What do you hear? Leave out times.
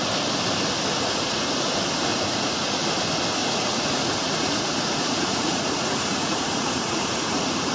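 Liffey Falls, a tiered rainforest waterfall, roaring steadily: an unbroken rush of falling water.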